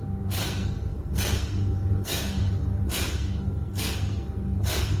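Kapalabhati breathing: short, forceful exhalations pushed out through the nose, six of them in an even rhythm of a little under one a second.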